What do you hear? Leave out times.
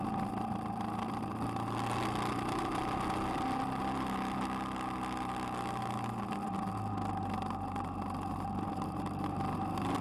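Motorcycle engine running under way, its pitch stepping up and down with throttle and gear changes, with rushing wind and a steady whine over it, heard from a camera on the bike.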